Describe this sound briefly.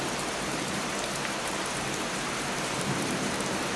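Heavy rain falling steadily in a dense, even hiss.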